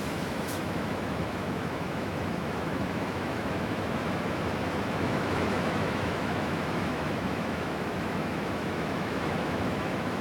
Soundscapes > Indoors
Raining-hard-on-roof-from-inside
This was recorded on my last floor appartment, and it was raining hard with wind just above my head. For ambiant use in the background.
indoors, roof, cozy, wind, storm, raindrops, windy, rain, raining